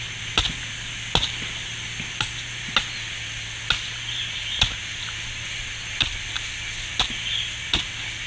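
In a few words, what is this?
knife chopping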